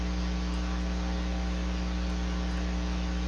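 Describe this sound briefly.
Steady electrical mains hum, with three faint small clicks of a screwdriver and screws as the analog board's screws are put back.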